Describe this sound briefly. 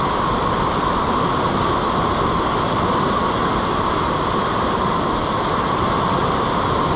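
River rapids running high and fast, a steady, unbroken rush of water.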